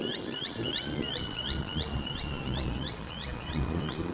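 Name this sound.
bird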